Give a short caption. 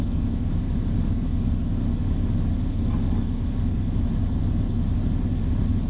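Diesel engine idling, a steady low rumble that holds an even level throughout.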